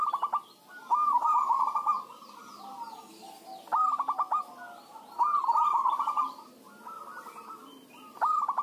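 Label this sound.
zebra dove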